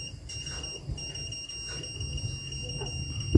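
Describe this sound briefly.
A satellite finder meter's steady high beep tone, holding almost without a break with a few short dropouts.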